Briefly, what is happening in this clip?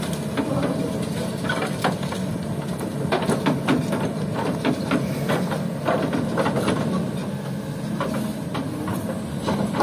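Kobelco SK200 excavator's diesel engine running steadily as it digs sand and gravel.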